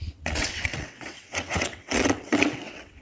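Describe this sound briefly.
Cardboard product boxes being handled inside a cardboard shipping box: irregular scraping, rustling and light knocks as one box is slid out from between the others.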